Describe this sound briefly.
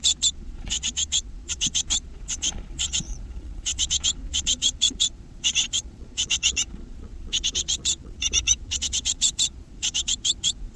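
Great tit nestlings calling almost nonstop inside a wooden nest box.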